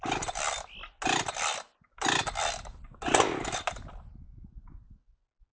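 Gas chainsaw being pull-started: four quick pulls of the starter cord about a second apart, the engine turning over briefly with each pull but not catching.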